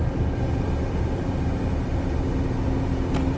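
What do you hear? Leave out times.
Light clicks and knocks from handling.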